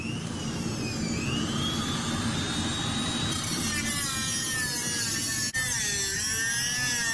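Angle grinder with a cutoff wheel cutting through a metal exhaust pipe on a muffler. Its high whine sags and climbs in pitch as the wheel bites and eases, with a brief break about six seconds in.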